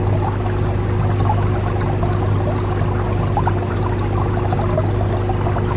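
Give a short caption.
Aquarium water circulation: a faint steady trickling and bubbling over a constant low pump hum.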